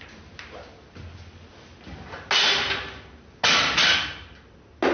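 Aluminium stepladder clanking: three sharp knocks about a second apart in the second half, each with a short metallic ring.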